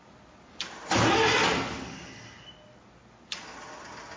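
The MEP-004A diesel generator's start switch clicks into the start position, followed by a loud burst of starting-circuit noise lasting about a second that fades away. A second sharp click near the end is followed by fast, light ticking. The switch passes only about 3 volts, and the owner takes it to be bad.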